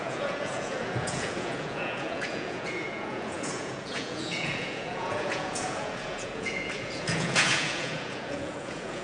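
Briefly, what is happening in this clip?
Fencing footwork on a piste in a large echoing hall.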